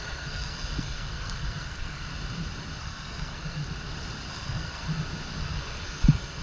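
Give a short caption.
Steady rushing of the rapids and Horseshoe Falls. Three brief low thumps break through.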